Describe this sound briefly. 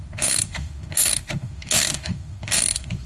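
Socket ratchet wrench worked back and forth on a car battery connection, its pawl clicking on each back-swing.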